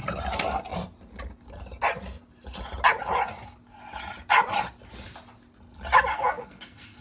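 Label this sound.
dog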